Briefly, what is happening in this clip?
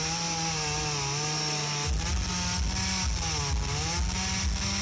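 Gasoline chainsaw carving into an upright log, its engine pitch dipping and rising as the chain bites and the cut is worked.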